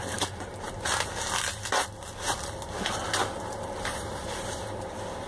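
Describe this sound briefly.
Plastic packing wrap and bubble wrap being crumpled, crinkled and torn off by hand, in irregular crackles and rustles.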